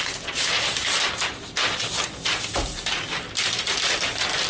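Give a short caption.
Tyvek USPS Priority Mail envelope rustling and crinkling as a tight-fitting stack of comic books is worked into it.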